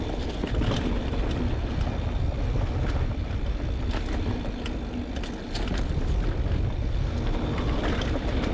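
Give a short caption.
Mountain bike descending a trail: a steady rush of wind buffeting the microphone over the rumble and rattle of the bike rolling over dirt and rock.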